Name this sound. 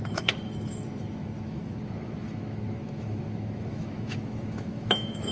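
hand tools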